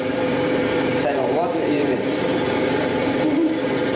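Voices talking indistinctly over a steady machine hum with a constant mid-pitched tone.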